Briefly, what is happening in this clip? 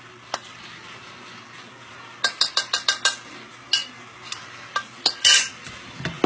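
A few scattered clicks and knocks.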